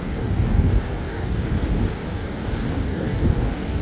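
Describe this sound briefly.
Alpine waterfall: a steady, loud rush of falling water, close enough that its spray reaches the listener.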